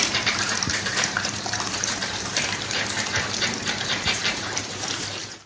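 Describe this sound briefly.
Small tabletop waterfall fountain running: water trickling and splashing down its steps into a bubbling pool, with a steady low hum underneath.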